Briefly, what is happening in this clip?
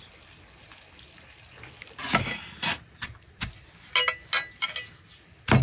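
Two cleavers chopping tomatoes on a wooden cutting board.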